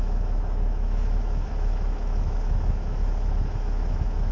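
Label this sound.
vehicle engine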